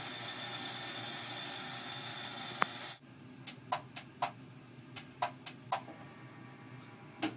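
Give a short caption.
Built-in automatic coffee machine making a cup of coffee.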